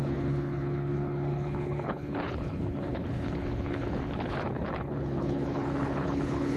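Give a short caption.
Small boat's petrol outboard motor running steadily under way at a constant pitch.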